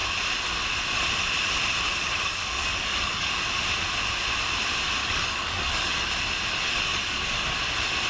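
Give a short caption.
Wind rushing over a helmet-mounted camera at cruising speed.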